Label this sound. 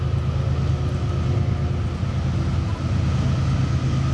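diesel locomotive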